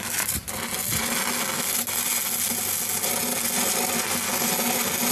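Electric arc welding a tack on the joint between a weld-neck flange and a steel pipe. The arc strikes with a sharp crack, then crackles and sizzles steadily over a steady hum.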